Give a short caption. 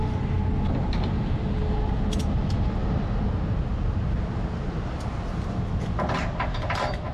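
Ratchet on a wheel strap being cranked tight around a tyre.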